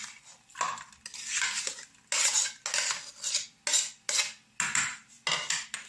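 A metal spoon scraping and clinking against a plate and a small aluminium saucepan as soft curd cheese is spooned into the pan: a string of short, irregular clinks and scrapes about twice a second.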